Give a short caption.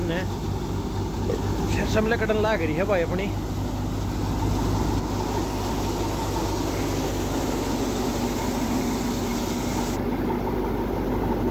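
Tractor-powered hadamba thresher working mustard, with a steady machine drone of its drum and the tractor's diesel engine under load.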